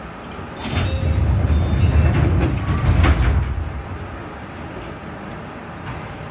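Enshu Railway electric train standing at a station: a low rumble swells for about three seconds, ending in a sharp knock, then steady quieter running noise.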